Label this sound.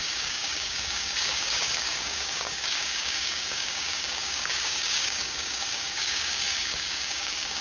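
sizzling food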